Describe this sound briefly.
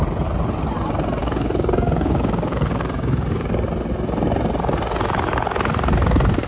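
Helicopter running on the ground with its rotor turning.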